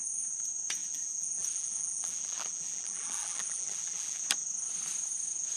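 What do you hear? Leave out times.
Steady, high-pitched chorus of rainforest insects.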